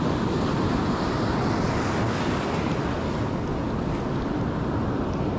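Ocean surf breaking and washing up the beach in a steady rush, swelling a little about one and a half seconds in.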